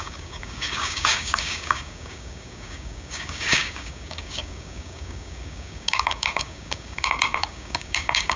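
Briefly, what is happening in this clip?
Handling noise from a plastic headphone earcup turned in the hands close to the microphone: a few soft rustles.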